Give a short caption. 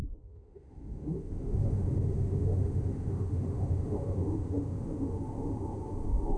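Underwater sound from a GoPro submerged in a swimming pool: a steady muffled rumble and gurgle of moving water and bubbles.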